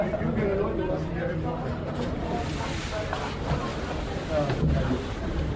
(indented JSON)
{
  "title": "langenfeld, wasserskianlage",
  "date": "2008-04-19 10:45:00",
  "description": "mittags an der wasserskianlage, saisoneröffnung, menschen in warteschlange, mtorenbewegung, abgleiten und einsprünge ins wasser\nproject: : resonanzen - neanderland - social ambiences/ listen to the people - in & outdoor nearfield recordings",
  "latitude": "51.11",
  "longitude": "6.91",
  "altitude": "42",
  "timezone": "Europe/Berlin"
}